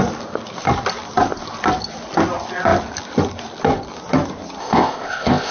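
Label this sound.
footsteps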